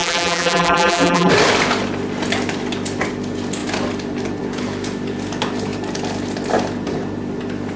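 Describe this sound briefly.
Plastic sleeve and newspaper packing crinkling and rustling as a potted orchid is lifted out of a cardboard box.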